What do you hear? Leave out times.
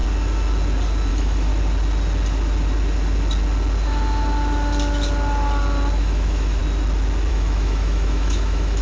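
Oil drilling rig machinery running with a loud, steady low drone.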